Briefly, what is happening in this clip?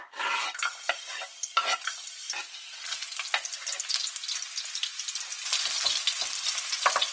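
Sliced garlic and onion frying in hot oil in a non-stick wok.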